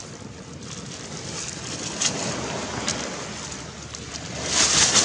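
Oil in a frying pan on a portable gas camping stove breaking into a loud, steady sizzle near the end as it comes up to heat. Before that there are only faint rustles and clicks.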